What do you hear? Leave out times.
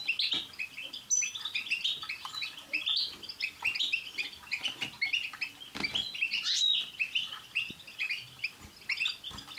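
Several European goldfinches singing together: a dense, continuous twittering of quick chirps and trills.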